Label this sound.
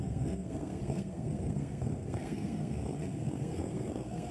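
motocross bike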